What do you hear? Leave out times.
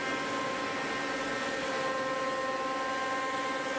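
HQ-90 single-screw plastic pelletizing line running.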